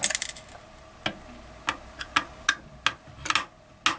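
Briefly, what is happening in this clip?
Irregular clicks, taps and clinks of a plastic timer-socket housing being opened and handled, with its circuit board and small metal screws knocking against the desk.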